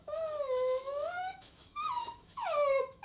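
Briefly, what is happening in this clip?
A pet dog whining in a string of about six long, high whines that bend up and down in pitch. It is begging for a bauble it wants and is not being given.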